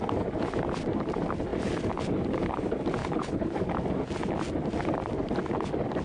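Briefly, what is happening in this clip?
Steady wind noise buffeting the microphone, with frequent short crunches and clicks of boots walking on thin lake ice.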